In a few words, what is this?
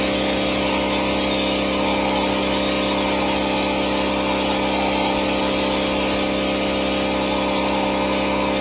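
pressure washer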